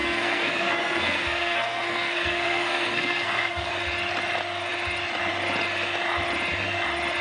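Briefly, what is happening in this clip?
Electric hand mixer running at a steady speed, its beaters churning cream and crushed Oreo biscuits in a stainless steel bowl, with a steady hum.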